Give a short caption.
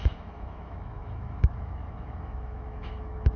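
Interior of a moving Ikarus 280 articulated diesel bus: a steady low engine and road rumble, with irregular sharp knocks and rattles from the body and fittings as it rides over the road surface.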